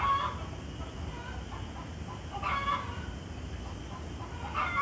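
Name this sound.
chicken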